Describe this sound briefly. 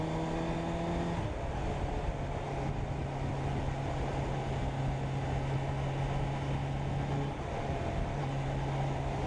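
Suzuki Bandit 600's inline-four engine running under way at a steady pace.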